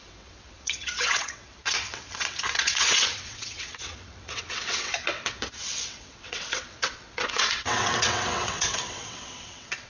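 Milk poured into a stainless-steel mixer bowl, then paper packets of whipped-topping mix torn and shaken out into it, with scattered clicks and rustling. Near the end a KitchenAid stand mixer runs briefly with a steady hum, whipping the cream.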